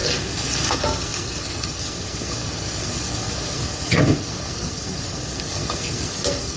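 Browned onions sizzling in oil and water in an aluminium pot as a metal slotted spatula stirs them. The spatula knocks against the pot a few times, loudest about three and a half seconds in.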